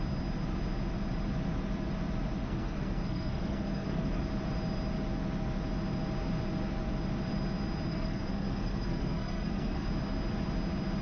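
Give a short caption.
Helicopter in cruise flight heard from inside the cabin: steady, loud engine and rotor noise with a constant high whine over it.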